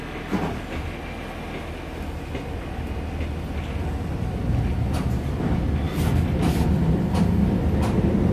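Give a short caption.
Inside a Class 483 ex-London Transport 1938 tube stock electric train pulling away from a station: the traction motors and running gear grow steadily louder as it accelerates.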